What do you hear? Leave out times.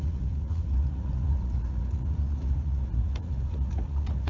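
Car cabin noise while driving on a wet road.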